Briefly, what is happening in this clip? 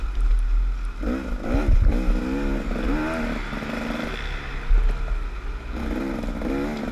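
Off-road race vehicle's engine revving up and falling back over and over as it is ridden hard along a rough trail, with a steady low rumble of wind on a helmet camera.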